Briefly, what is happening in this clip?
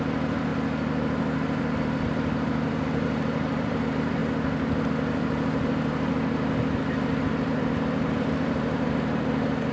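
Steady low drone of a distant diesel engine running at constant speed.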